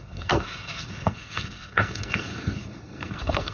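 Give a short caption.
Stiff white card of a pre-scored box blank being folded by hand along its score lines into mountain folds: soft rubbing and rustling of the card, with a handful of short, sharp crackles as the creases give.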